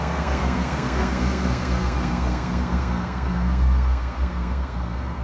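Low rumble of a motor vehicle engine, at its loudest a little past the middle and then easing off.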